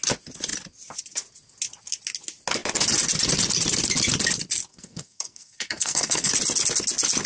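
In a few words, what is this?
ratchet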